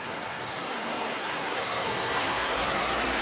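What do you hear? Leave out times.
A vehicle driving by.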